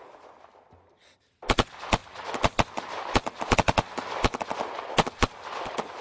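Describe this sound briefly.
Gunfire.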